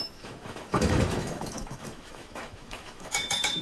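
A dull knock about a second in, then a quick run of metallic clinks near the end.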